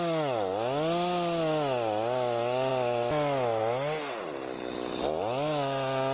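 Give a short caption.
Stihl two-stroke chainsaw cutting into a tree stump, its engine pitch dipping and rising again and again as it works the cut.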